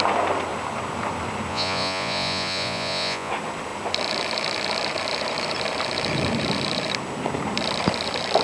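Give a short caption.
Thunderstorm wind and rain, a steady rushing noise.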